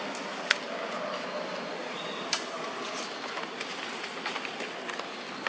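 Steady outdoor background noise with a few sharp clicks and snaps, the loudest about half a second in and another about two seconds in, as young macaques scramble through twigs and drop onto dry leaf litter.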